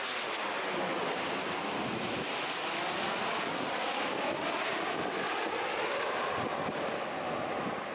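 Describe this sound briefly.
Boeing 737-800's two CFM56-7B turbofan engines heard as the jet passes low overhead on final approach with its landing gear down.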